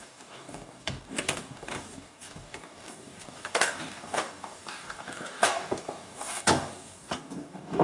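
A closet door being opened, amid a string of sharp knocks and clatters.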